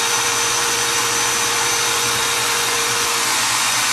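Milwaukee M18 Fuel Gen 3 hammer drill running steadily at no load, a constant motor hum and hiss. The drill is running hot and drawing close to 6 amps with nothing on the chuck, which the owner takes for a defective drill.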